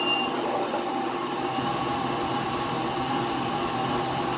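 KitchenAid stand mixer running at a steady speed, its motor humming evenly as it beats cooked potatoes into mashed potatoes.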